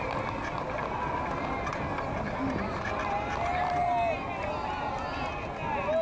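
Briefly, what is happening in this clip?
Voices of a roadside crowd, many people talking and calling out at once with no single clear speaker, over the steady low noise of a slow-moving vehicle.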